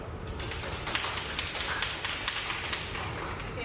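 A small group clapping: a run of irregular sharp claps starting about half a second in, with voices under it.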